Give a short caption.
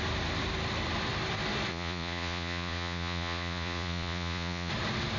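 Engine and road noise of a moving vehicle heard from inside its cabin.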